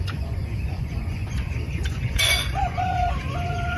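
A rooster crows: a short loud harsh burst about two seconds in, then a long held call that steps up in pitch partway through and carries on past the end. A steady insect drone sits underneath.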